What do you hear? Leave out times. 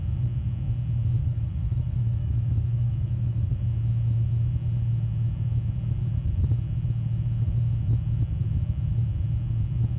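A steady low rumble that stays even throughout, with no distinct events.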